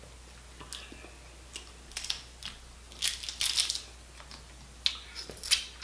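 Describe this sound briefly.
Boiled blue crab being cracked and picked apart by hand and eaten: irregular sharp cracks and clicks of shell breaking, mixed with chewing.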